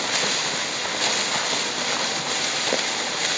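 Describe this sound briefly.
Footsteps and the swish of tall dry grass as several people walk through it, a soft, steady rustling with faint ticks.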